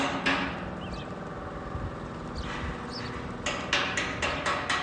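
Quick, sharp footsteps on asphalt, about four a second, in two runs with a quieter pause between them. Faint bird chirps sound in the pause.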